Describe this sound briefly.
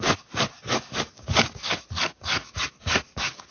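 Fingertips tapping and scratching on a sheet of white foam sponge.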